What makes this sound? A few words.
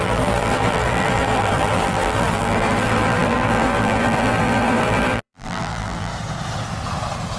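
combine harvester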